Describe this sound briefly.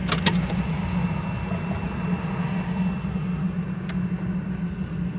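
A car engine running steadily, heard from inside the cabin as a low hum.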